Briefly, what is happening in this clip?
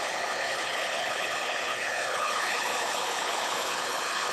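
Hair dryer running steadily on medium-high fan with cool air, blowing wet fluid acrylic paint outward across a canvas. Its tone shifts slightly a few times as it is moved.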